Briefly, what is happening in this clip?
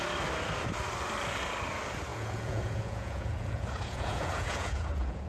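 Volvo XC70 five-cylinder diesel engine running under load, driving through snow.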